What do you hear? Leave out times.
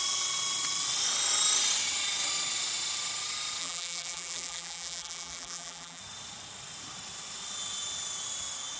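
Esky Honeybee CP2 electric RC helicopter in flight: a high motor-and-rotor whine whose pitch wavers up and down with the throttle.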